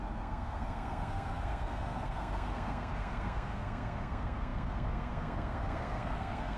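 Boeing 777F jet engines, GE90 turbofans, running at taxi power as the freighter rolls away, heard from behind as a steady rushing noise that grows a little louder after a couple of seconds.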